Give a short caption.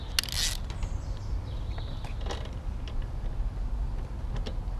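Spark plug spanner clicking as a new spark plug is tightened into a lawnmower engine. A few scattered clicks and knocks come first.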